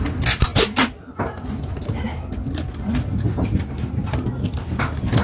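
Clear adhesive tape pulled off its roll in several short, loud rips, then quieter handling as the tape is wrapped around a pen on the printer head; another rip near the end.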